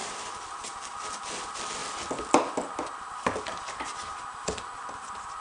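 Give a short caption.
A kitten scrabbling and nosing about in a cardboard box: scattered soft knocks and scratches on the cardboard.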